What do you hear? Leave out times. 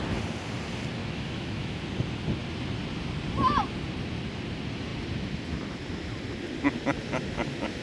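Steady rushing noise of ocean surf, with wind on the microphone. A short high voice-like call cuts through a few times.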